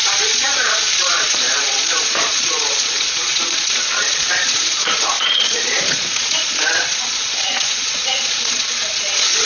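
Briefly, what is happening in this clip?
Chopped onions sizzling in hot oil in a skillet while being stirred with a silicone spatula.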